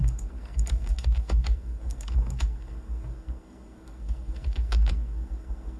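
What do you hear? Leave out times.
Computer keyboard and mouse being worked.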